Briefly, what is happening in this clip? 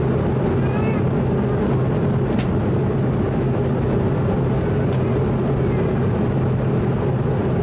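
Steady drone of an Airbus A220-100 passenger cabin, with a strong low hum under an even rush of air and machinery noise. Faint voices come through now and then.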